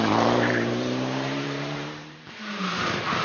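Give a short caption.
Rally cars passing one after another at speed, engines revving high and dropping away between gear changes. The passes are split by short dips.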